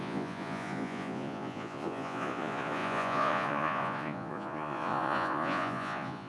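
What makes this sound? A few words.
race car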